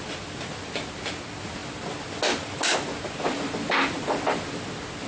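Sharp clicks and taps from handling the parts of a disassembled BlackBerry Z10 phone and setting small parts down on a wooden desk. Two loud clicks come about two and a half seconds in and the loudest about four seconds in, with a few fainter taps after it.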